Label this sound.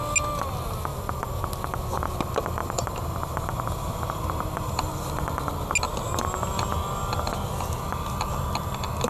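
RC airplane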